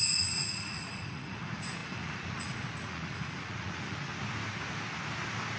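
Altar bells (a hand-shaken cluster of sanctus bells) ringing out and fading over about the first second, with a few faint last jingles a second or two later: the bells rung at the elevation of the chalice after the consecration. A steady low room hum follows.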